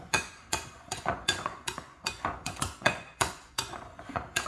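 A fork knocking against a glass mixing bowl while mashed swede is stirred and beaten: a steady run of sharp clinks, about three a second.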